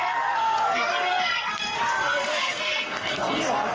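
Spectators' voices overlapping, several people talking and calling out at once, with no single voice standing out.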